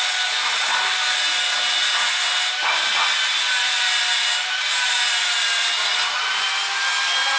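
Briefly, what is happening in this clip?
Electric angle grinder with a buffing wheel running against stainless steel: a steady motor whine over a rubbing hiss.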